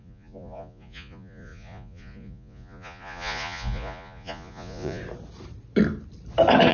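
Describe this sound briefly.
A person drinking from a tumbler with small mouth and swallowing sounds and light handling clicks.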